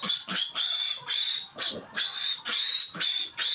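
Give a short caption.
Piglet squealing loudly and without pause while held upside down by its hind legs and castrated.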